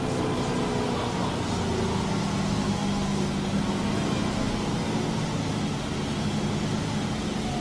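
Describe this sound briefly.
Diesel engine and ZF Ecolife automatic transmission of a MAN Lion's City G NG363 articulated city bus running under way, a steady low drone whose pitch drifts a little up and down.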